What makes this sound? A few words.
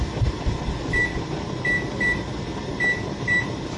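timer keypad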